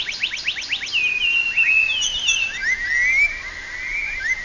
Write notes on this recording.
BIRDS - sound installation by Ludomir Franczak during Survival 2011